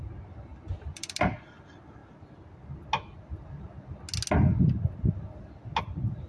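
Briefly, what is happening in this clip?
Ratchet wrench on the crankshaft pulley bolt, turning a Toyota 3MZ-FE V6 over by hand with the timing belt off.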